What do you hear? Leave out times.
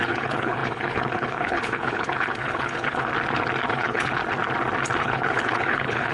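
Soup boiling in a pot.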